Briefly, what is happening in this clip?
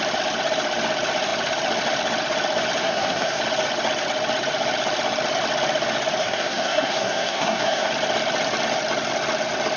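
Multi-needle embroidery machine stitching at speed: a steady mechanical running with a constant whine, unchanging throughout.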